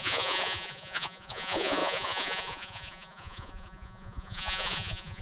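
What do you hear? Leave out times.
Water splashing and sloshing in uneven surges, with scattered clicks and knocks.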